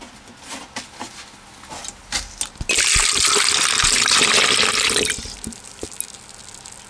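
Rust-removing solution poured from a spout into a plastic tub: a steady splashing pour lasting about two seconds, starting about two and a half seconds in and then stopping. A few light clicks come before the pour.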